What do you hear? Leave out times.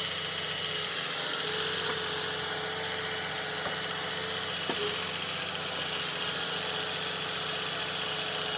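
Diesel engine of a Mack grapple-loader truck running steadily while its hydraulic knuckle-boom crane is worked, with a few short knocks.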